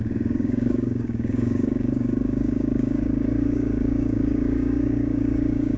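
2014 Yamaha TW200's single-cylinder four-stroke engine running steadily at low speed as the dirt bike climbs a grassy bank, with the fast even beat of its one cylinder.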